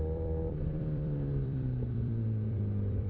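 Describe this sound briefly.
1000 cc inline-four superbike engine revving up and down through the gears.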